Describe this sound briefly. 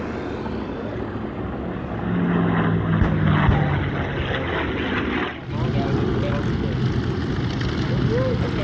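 P-51 Mustang Merlin V-12 engines in a run of separate shots.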